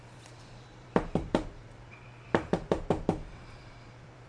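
Sharp knocks on a hard surface: three quick ones, then after about a second a faster run of five.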